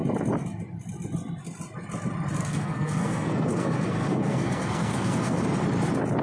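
Engine of a moving road vehicle running, with tyre and wind noise. It eases off about half a second in, then grows louder again.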